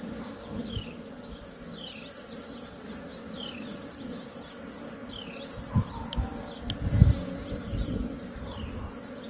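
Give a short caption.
Honeybees buzzing at a hive entrance: a steady hum of many wings as they fly in and out.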